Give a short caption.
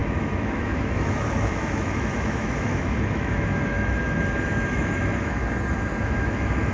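Doosan Puma ST32G CNC lathe machining under flood coolant: a steady hiss of coolant spraying over the running machine.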